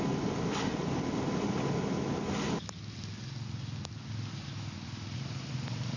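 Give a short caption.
Motoland XR 250 single-cylinder enduro motorcycles running and revving as they ride through mud.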